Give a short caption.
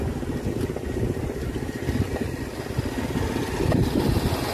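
Motorcycles passing close on the road.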